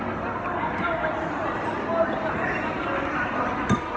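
Background chatter of many people talking in a busy indoor public dining area, with no single clear voice, and a brief sharp click near the end.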